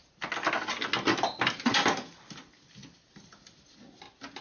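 Rubber-gloved hands handling a cable connector and plastic parts inside an open desktop PC case: a dense run of rustling and clicking for about the first two seconds, then a few light ticks.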